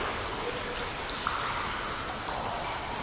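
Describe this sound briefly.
Water drops falling and dripping in a cave, a steady patter over a constant wash of water noise, with scattered sharper drips.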